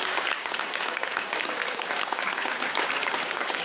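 Audience applauding, many hands clapping at once, steady throughout.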